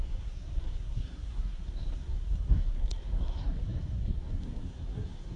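Wind buffeting the camera microphone, a loud, uneven low rumble throughout, with faint distant voices briefly about three seconds in.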